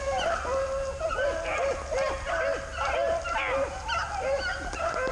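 A pack of rabbit-hunting hounds baying and yelping in many overlapping calls, a sign that the pack is running a rabbit's trail.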